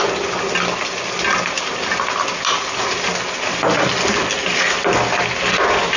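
A wooden spatula stirring chickpeas, potatoes and chicken in a sizzling granite-coated pot, with the fried food crackling steadily. Several sharp knocks of the spatula against the pot come through the second half.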